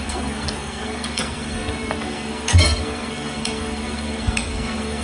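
Cutlery clinking against plates and bowls: a few scattered light clicks, with one louder knock about two and a half seconds in.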